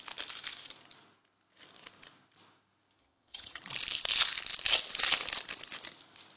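A 2022-23 NBA Hoops trading card pack wrapper being torn open and crinkled by hand. Light rustling at first, then a louder stretch of tearing and crinkling from about halfway through that dies away near the end.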